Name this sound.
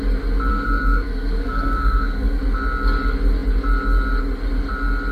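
backup alarm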